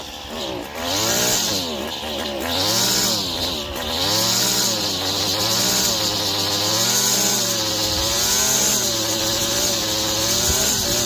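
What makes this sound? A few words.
string trimmer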